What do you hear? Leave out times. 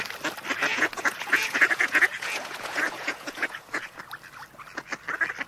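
Mallard ducks quacking in a dense run of rapid calls.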